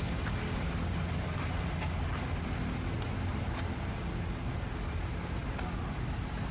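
Steady high-pitched insect drone over a low rumble, with a few faint clicks.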